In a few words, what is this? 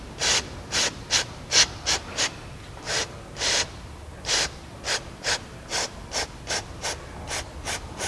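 spray can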